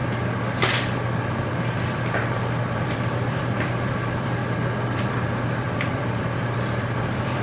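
A steady low mechanical hum with a few faint clicks and taps over it.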